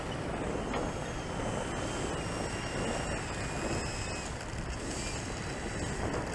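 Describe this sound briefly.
Electric ducted fan of a Freewing T-33 RC jet whining at low power as the model rolls on the runway, with wind rumbling on the microphone.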